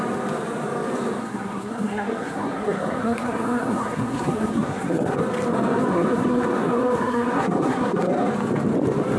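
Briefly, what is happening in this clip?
Steady buzzing drone of a motor, holding several even tones.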